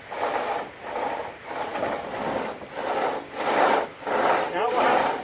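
Two-man pit saw ripping a log lengthwise, worked up and down between a sawyer in the pit and one on top: an even rhythm of sawing strokes through wood, each swelling and fading, roughly three every two seconds.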